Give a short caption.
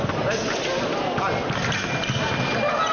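Voices and shouts echoing in a large sports hall, over a run of sharp knocks and fencers' footfalls on the piste.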